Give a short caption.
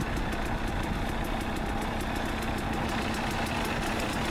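Two-stroke enduro motorcycle engine running under way.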